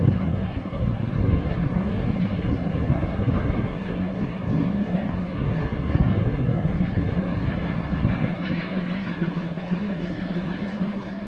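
Trains running on the electrified Semmering railway: a steady low rumble of wheels on rail, easing off a little toward the end.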